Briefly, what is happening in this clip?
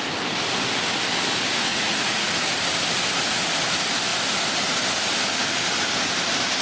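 Waterfall in a rock gorge on Enfield Creek: a loud, steady rush of falling water with no distinct tones.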